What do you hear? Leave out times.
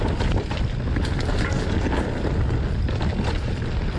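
Mountain bike descending a muddy, slippery singletrack, the bike rattling with many small knocks as it runs over the rough trail, with wind rushing over the microphone.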